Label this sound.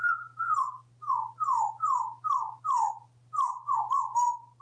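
parrot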